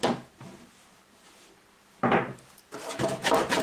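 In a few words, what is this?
hand saw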